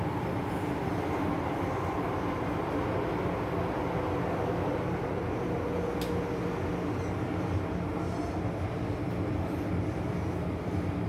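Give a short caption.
MTR Island Line M-Train heard from inside the car while running in a tunnel: a steady rumble of wheels on rail.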